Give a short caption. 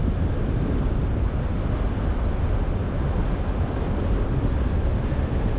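A car driving: steady low rumble of tyre and road noise that does not change.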